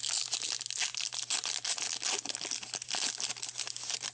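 A hockey card pack's wrapper being torn open and crinkled by hand, a dense run of irregular crackles throughout.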